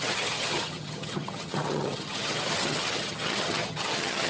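Clear plastic packaging bags crinkling and rustling as soft fleece items are pulled out of them and handled, with a louder crinkle near the end.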